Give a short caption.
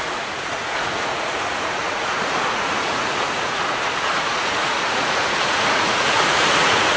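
Gentle surf washing in on the shore.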